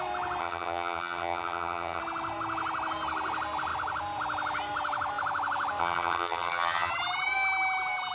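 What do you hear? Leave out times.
Fire truck sirens.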